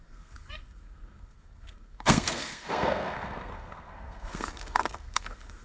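A shotgun fires one loud blast about two and a half seconds in, its report rolling on and dying away for over a second. A few sharper cracks follow about two seconds later, and faint rising whistles are heard before the shot.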